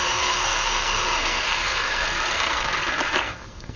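DeWalt jigsaw cutting a handle cutout in a wood panel, set to a slow speed and low orbital action for a clean cut. The cutting noise is steady, stops for about half a second near the end, then starts again.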